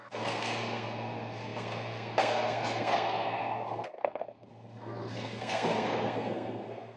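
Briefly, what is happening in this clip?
Ice hockey play close to the net: skate blades scraping and carving the ice, with sharp clicks and knocks of sticks, puck and boards, over a steady low hum.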